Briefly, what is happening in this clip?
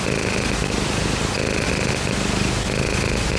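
Domestic cat purring steadily.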